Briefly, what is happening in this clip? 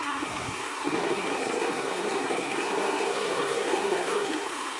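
Radio-controlled model Nashorn tank driving, with its motors and engine sound running.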